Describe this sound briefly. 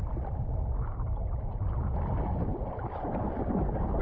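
Loud, steady rush of wind and water on a surfboard-mounted action camera as the longboard glides along a wave, spray hitting the board.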